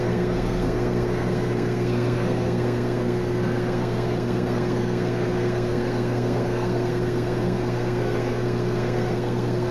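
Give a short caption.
Aquarium pump running with a steady electrical hum: a low drone and a higher steady tone over a faint hiss, unchanging throughout.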